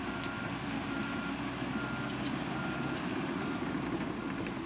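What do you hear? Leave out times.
Komatsu D39 crawler dozer's diesel engine running steadily, with its reversing alarm beeping in two stretches.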